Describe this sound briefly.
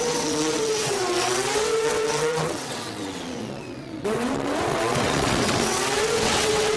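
Drag-racing cars at a dragstrip.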